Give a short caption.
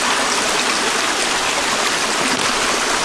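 Mountain creek running over rocks and small cascades: a steady rush of water.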